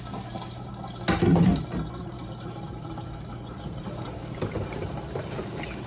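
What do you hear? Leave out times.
Water running steadily.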